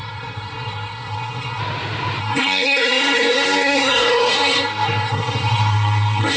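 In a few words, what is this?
train horn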